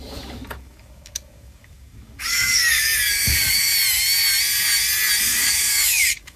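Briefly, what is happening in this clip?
Light clicks and taps of small parts being handled.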